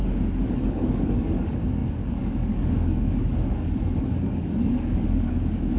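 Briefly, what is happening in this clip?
Konstal tram heard from inside the passenger saloon.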